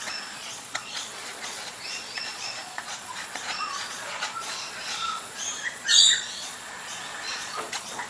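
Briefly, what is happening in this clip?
Utility knife shaving chamfers off a small wooden lure blank: quiet scraping cuts, a few of them louder and sharper. Birds chirp faintly in the background.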